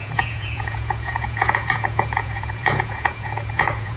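Hand screwdriver driving a wood screw into a pine board: faint, irregular small clicks and creaks as the screw is turned into the wood, with a couple of louder clicks about three and four seconds in.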